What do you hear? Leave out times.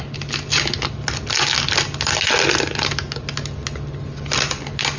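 A chocolate bar's wrapper crinkling and tearing in several bouts as the bar is unwrapped, with sharp snaps as pieces are broken off and dropped clinking into a glass measuring jug.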